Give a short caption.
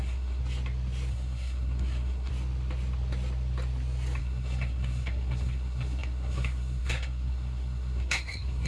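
Farrier's hand tools working on a horse's hoof on a hoof stand: a long run of light, irregular metallic clicks and taps, over a steady low hum.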